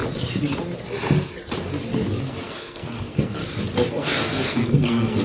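Indistinct, low voices talking, with a brief rush of hissing noise about three and a half seconds in.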